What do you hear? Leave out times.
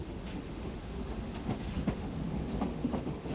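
Two R68A New York City subway trains departing side by side on parallel tracks and passing close by: rapid clickety-clack of wheels over rail joints over running noise.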